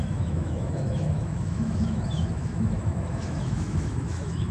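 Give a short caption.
Outdoor ambience: a steady high insect whine over a low rumble.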